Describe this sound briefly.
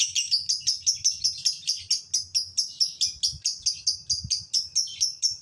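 Male lovebird giving its long, continuous 'ngekek' chatter: a rapid, high, unbroken stream of chirps.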